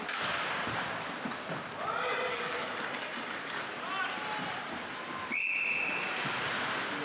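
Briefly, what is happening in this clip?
Ice hockey play in an arena.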